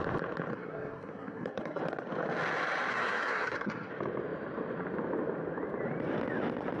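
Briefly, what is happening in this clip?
Fireworks: a continuous stream of firecracker and rocket bangs over dense crackling.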